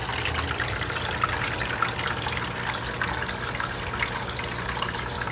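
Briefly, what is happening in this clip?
Small terrarium waterfall trickling steadily over rocks, with a steady low hum underneath.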